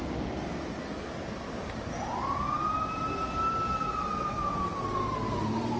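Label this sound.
siren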